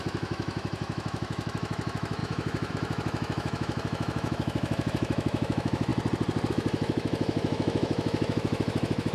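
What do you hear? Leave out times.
Briggs & Stratton Intek 19 hp engine on a zero-turn mower running steadily just after being started.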